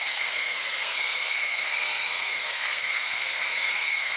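Makita 9741 wheel sander running steadily, its abrasive wheel grinding the weathered surface of an old Douglas fir log. The sound is a high motor whine over a steady hiss.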